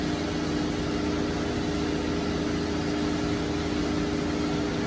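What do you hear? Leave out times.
Four-spindle CNC nesting router running as it works a melamine-faced board: a steady spindle hum with a strong single tone under a wide hiss of the dust extraction and cutting.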